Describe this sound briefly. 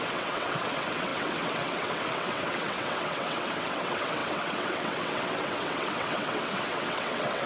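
Small waterfall spilling in a sheet over a low concrete and stone ledge into a pool, a steady rushing splash of water.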